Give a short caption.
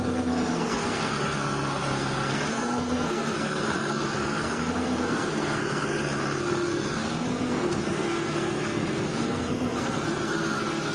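Fiat 640 tractor's four-cylinder diesel engine running, heard from the driver's seat.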